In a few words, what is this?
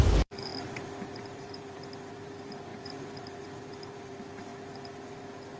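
room tone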